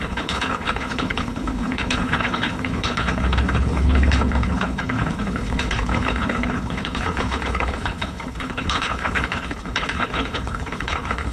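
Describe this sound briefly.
Wooden treadle spinning wheel running as yarn is spun, giving a steady run of clicks and knocks from its moving parts over a low rumble.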